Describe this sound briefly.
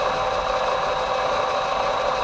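Electric motor and gear train of a WPL B-1 1/16-scale RC military rock crawler truck whining steadily as it drives slowly, heard close up from a camera mounted on the truck.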